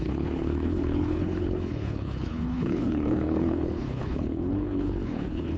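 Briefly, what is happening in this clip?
Motocross dirt bike engine heard close from an onboard camera, revving up and down repeatedly as the rider accelerates out of turns and shifts through the gears.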